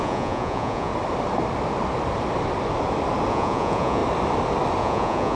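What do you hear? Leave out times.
Ocean surf breaking against a rocky lava shoreline, a steady wash with wind on the microphone.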